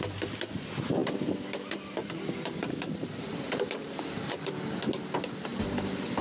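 Rapid, irregular clicks and knocks over a faint pitched background.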